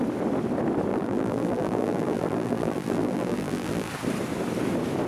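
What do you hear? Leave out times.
Wind buffeting the microphone: a loud, steady, rumbling rush.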